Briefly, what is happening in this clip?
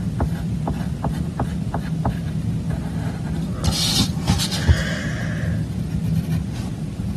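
Pencil drawing on paper: faint light scratches and taps of the lead.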